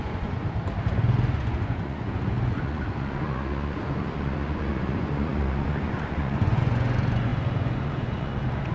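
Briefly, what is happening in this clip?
Street traffic.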